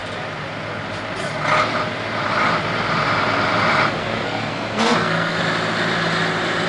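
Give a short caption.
Heavy diesel truck engine running steadily, with a few sharp knocks.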